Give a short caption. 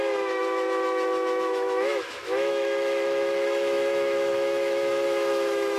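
Steam locomotive's multi-tone chime whistle sounding three long blasts.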